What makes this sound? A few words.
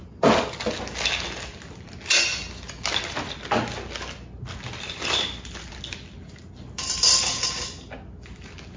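metal parts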